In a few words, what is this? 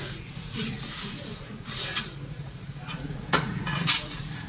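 pizza peel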